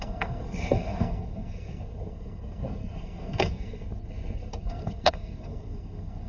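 Steady low rumble of the boat's engine running, with a few sharp knocks scattered through it, the loudest about three and a half seconds in.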